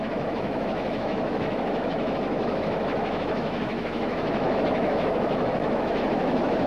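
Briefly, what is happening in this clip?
Steam-hauled express passenger train running at speed.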